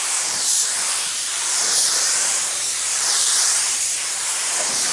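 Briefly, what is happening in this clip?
LVLP gravity-feed spray gun hissing steadily as it sprays clear color blender at about 15 PSI with the fan pattern nearly wide open.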